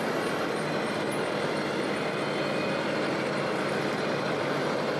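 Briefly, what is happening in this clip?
Steady running noise of radio-controlled model trucks driving on a layout, over the background din of an exhibition hall.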